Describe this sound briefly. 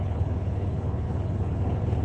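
Kawasaki Mule side-by-side's engine running steadily at low speed with a deep hum, along with tyre and body noise from driving on a gravel road.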